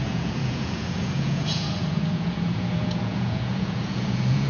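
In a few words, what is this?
engine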